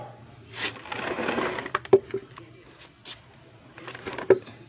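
A plastic basin of liquid being gripped and lifted: a stretch of handling noise, then sharp plastic knocks about two seconds in and again near the end.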